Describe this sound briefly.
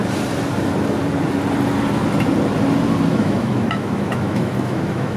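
Hotteok frying in oil on a flat steel griddle, a steady sizzle.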